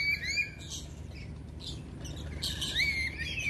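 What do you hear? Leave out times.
A group of lories calling.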